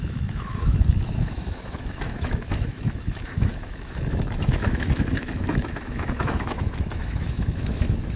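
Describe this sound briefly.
Mountain bike riding fast down a loose stony dirt trail: wind buffeting the camera microphone in a heavy rumble, with tyres crunching over stones and the bike clattering and knocking over bumps.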